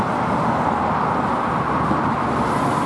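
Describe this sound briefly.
Highway traffic noise: cars passing on an expressway, a steady rushing hum. The sound shifts abruptly a few times.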